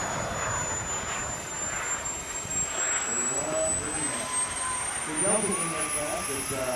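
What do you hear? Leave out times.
Turbine engine of a Jet Legend F-16 radio-controlled model jet in flight: a high whine that shifts in pitch.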